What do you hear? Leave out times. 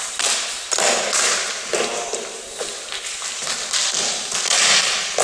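Knocks and thuds of net practice in an echoing sports hall.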